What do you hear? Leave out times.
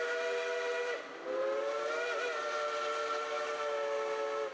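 Shay geared steam locomotive's whistle blowing a series of long blasts, several notes at once, each sliding up in pitch as it opens and sagging as it closes. Between the blasts the locomotive's exhaust works hard on the climb.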